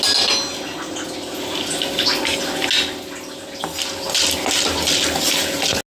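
Chana dal and urad dal frying in a little oil in a kadai with a light sizzle, while a wooden spatula scrapes and knocks against the pan as they are stirred. The sound drops out for a moment near the end.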